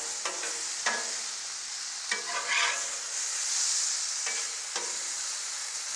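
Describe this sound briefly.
Sliced mushrooms frying on a hot flat-top griddle, a steady sizzle, with about a dozen sharp scrapes and clacks of a utensil as they are stirred on the griddle surface.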